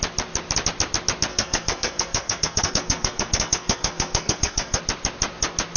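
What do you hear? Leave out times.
Ussuri bat echolocation calls, brought down into the audible range, heard as a fast, even train of clicks.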